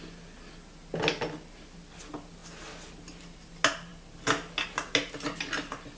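Steel tire spoon clinking and scraping against the tire changer's metal frame and the spoked rim as it is levered under the tire bead and locked into place. A few scattered metallic clinks about half a second in, then a quicker run of them near the end, over a steady low hum.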